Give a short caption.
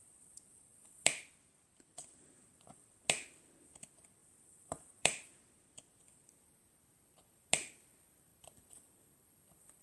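Diamond painting drill pen setting square drills onto the sticky canvas.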